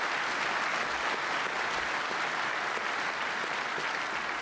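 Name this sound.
applause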